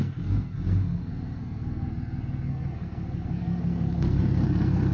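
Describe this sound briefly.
Ram 3500 dually pickup's engine running as the truck is driven and manoeuvred.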